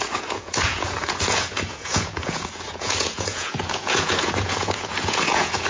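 Padded paper mailing envelope being slit with a folding knife and torn open by hand, crinkling and tearing in irregular bursts about once a second.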